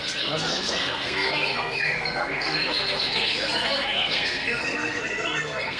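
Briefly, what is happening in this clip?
Many caged white-rumped shamas (murai batu) singing at once: a dense, unbroken chorus of rapid trills and whistles.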